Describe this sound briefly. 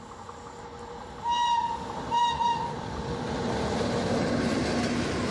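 A container freight train hauled by an FS E652 electric locomotive approaches.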